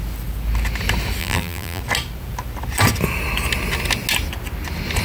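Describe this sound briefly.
Small sharp clicks and knocks of plastic and metal as a hand tool and fingers work the plastic spacer mechanism of a manual curtain grommet press, forcing it open to make room.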